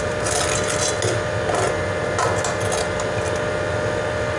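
Metal tongs clinking lightly against a steel saucepan as a fried bread slice is dipped in sugar syrup, a few light clinks in the first half, over a faint steady hum.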